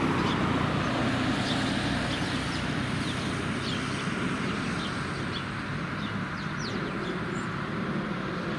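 Street ambience: a low traffic rumble that eases slightly, with small birds chirping repeatedly in short, quick chirps.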